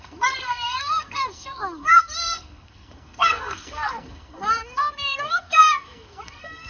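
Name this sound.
splashing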